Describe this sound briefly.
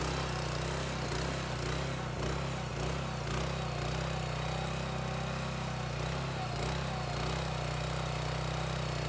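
Small engine of a portable mini backhoe running steadily while the hydraulics dig.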